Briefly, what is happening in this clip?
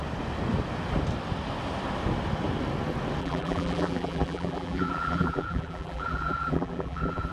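Volvo wheel loader's diesel engine running under load while it works dirt, with a backup alarm beeping in spells.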